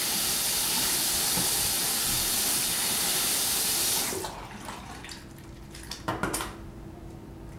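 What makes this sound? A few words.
faucet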